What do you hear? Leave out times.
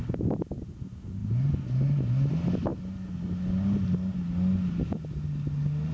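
Jeep YJ's engine working through deep mud on 40-inch tyres.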